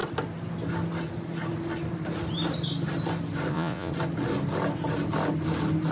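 Short-nap microfiber roller rolling hardwax oil along a wooden tabletop with light pressure: a soft, repeated rubbing, over a steady low hum. A bird chirps briefly about two and a half seconds in.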